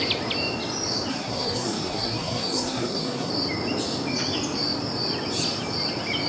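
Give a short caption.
Outdoor ambience of small birds chirping and an insect trilling steadily on one high pitch, over a steady low background noise.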